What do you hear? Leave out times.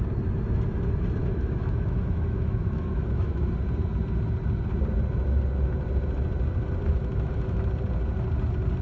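Cabin noise of a Cessna Citation CJ2 rolling out and taxiing after landing: a steady low rumble with the whine of its twin Williams FJ44 turbofans.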